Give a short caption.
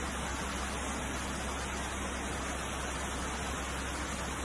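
Floodwater rushing through a city street as a loud, steady torrent of water noise with a deep low rumble.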